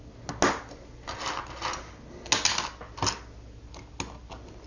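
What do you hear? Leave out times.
Plastic Lego bricks being handled and snapped together: irregular sharp clicks and light clatters, some single and some in quick clusters, as pieces are taken from a loose pile and pressed onto a plate.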